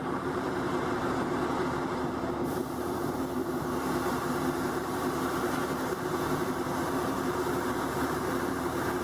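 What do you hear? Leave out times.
Jelcz 120MM/2 city bus heard from inside the passenger cabin, its engine and transmission running as it drives.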